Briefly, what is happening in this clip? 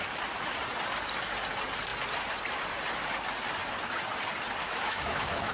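Steady rain falling as a hiss of patter and trickling water.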